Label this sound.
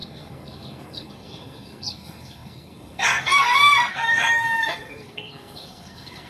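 rooster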